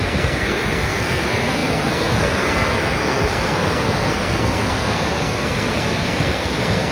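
Jōren Falls, a waterfall plunging into its pool, making a steady rushing of falling water.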